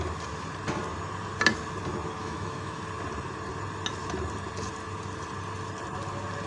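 Chicken and vegetables simmering in liquid in a pot, bubbling softly over a steady hum, with a few light clicks, the loudest a little after a second in.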